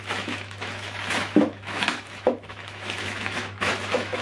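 Clear plastic bag crinkling and rustling as hands open it and rummage through the cables inside, with a few sharp clicks and knocks.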